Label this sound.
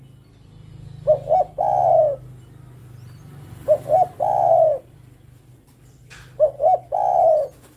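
dove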